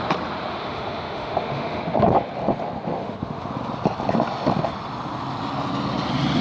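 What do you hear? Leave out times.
Rubber Muck Boot Woody Pro boots wading through deep, slushy puddle water: a continuous swishing and sloshing that swells and fades with the strides.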